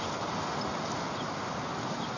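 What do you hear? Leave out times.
Tits bathing in a shallow pool.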